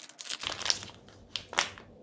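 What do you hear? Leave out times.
Thin plastic food wrapper crinkling as it is torn open and pulled back from a packaged sandwich bread.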